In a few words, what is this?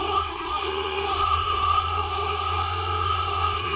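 air sander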